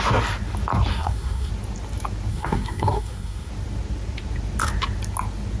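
A dog crunching and chewing an ice cube: sharp crunches loudest right at the start and about half a second in, then fainter, scattered ones.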